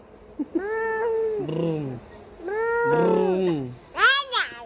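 Wordless, high-pitched vocal calls from a small child, each rising and falling in pitch. There are two long ones, then a sharper higher squeal, then a quick run of short calls near the end.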